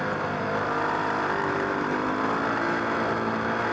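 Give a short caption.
Ducati 1098's L-twin engine heard onboard at track speed, its pitch climbing and falling with the throttle.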